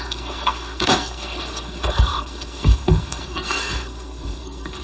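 A sharp click about half a second in, then a few soft low thuds of a person getting up from the floor and walking barefoot across carpet.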